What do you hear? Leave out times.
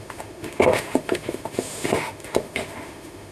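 Hand kneading and turning pieces of rohu fish coated in turmeric, chilli powder and salt in a plastic bowl.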